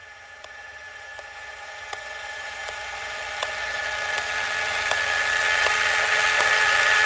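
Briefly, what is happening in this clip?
Steady electrical hum and whine on the Cessna 182 Skylane's cockpit radio/intercom audio while the frequency is quiet.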